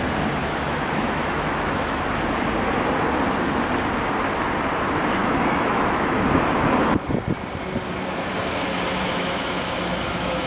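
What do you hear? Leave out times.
Road traffic with buses and cars running past, in three cut-together recordings.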